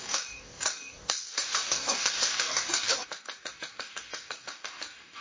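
Camera shutter firing: a few single clicks, then a rapid, even burst of about seven clicks a second for some three and a half seconds. Two short high beeps come within the first second and a half.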